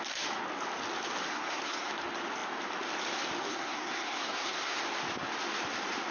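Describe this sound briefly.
Clear plastic packaging bag rustling and crinkling as a backpack is worked out of it.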